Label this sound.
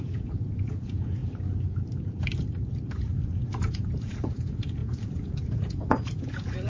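boat on water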